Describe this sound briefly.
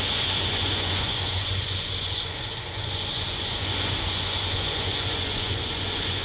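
Ride-along sound of a Honda Nighthawk 750's inline-four engine with wind and road noise at speed.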